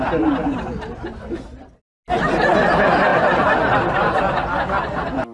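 Many people laughing and chattering together. It stops dead for a moment about one and a half seconds in, then the same stretch starts over and fades out near the end.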